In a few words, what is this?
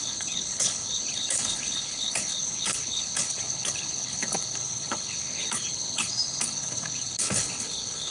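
machete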